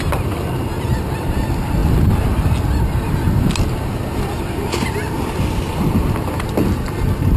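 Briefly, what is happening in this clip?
Wind buffeting the microphone and water moving around a small boat, with seabirds calling a few times over it and a couple of short sharp clicks.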